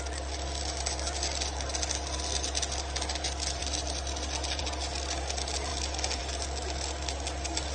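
Electric arc welding on a steel excavator bucket: the arc crackles and sizzles steadily without a break, over a steady low hum.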